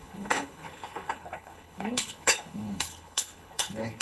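A metal spoon clinking and scraping against a bowl and plate as food is served, with a run of sharp clinks in the second half.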